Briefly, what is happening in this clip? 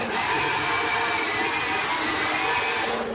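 Electric motors of a Huina radio-controlled model excavator whirring as it works its arm, starting and stopping several times.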